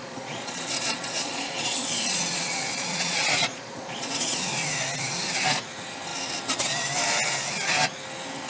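Parkside cordless circular saw, run on a 2Ah battery, cross-cutting a wooden beam against the grain. It makes several cuts, each a few seconds long with short breaks between, and its whine dips and wavers as the blade takes load.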